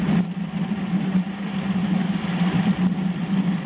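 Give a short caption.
Steady rush of wind and road vibration picked up by a camera mounted on the handlebars of a road bike being ridden, with a constant low hum under it.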